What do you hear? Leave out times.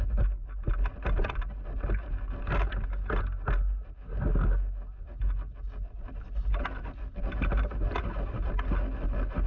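Riding in a vehicle: a steady low rumble with frequent knocks and rattles all through.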